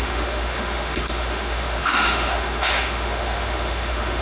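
Computer mouse clicking on screen buttons: two quick clicks a little over a second in and one more near the end, with a couple of softer rustles in between, over a low steady hum.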